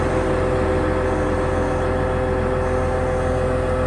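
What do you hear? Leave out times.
Komatsu forwarder's diesel engine running steadily, heard from inside the cab.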